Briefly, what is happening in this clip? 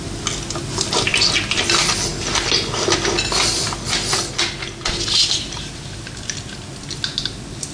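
Scattered light clicks and taps of food handling: peeled kiwis being set down and moved on a ceramic plate.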